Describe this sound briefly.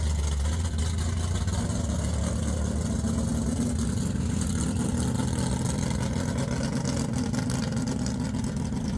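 Dodge Dart drag car's engine running at low speed with a steady, deep exhaust rumble as the car rolls along.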